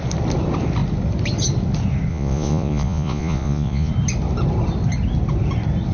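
Outdoor ambience with a steady low rumble. There is a sharp click just after the start, a few fainter clicks, and scattered short high chirps and squeaks from small animals.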